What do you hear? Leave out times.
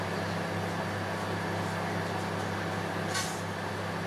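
Panasonic microwave oven running: a steady mains hum from its high-voltage transformer with fan noise.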